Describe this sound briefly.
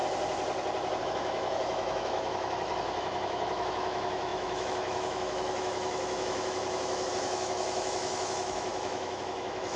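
A motor runs with a steady, unchanging hum.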